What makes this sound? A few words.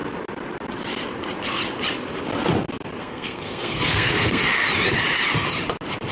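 electric drill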